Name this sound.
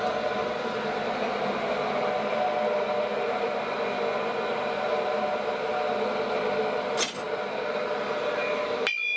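blacksmith hammer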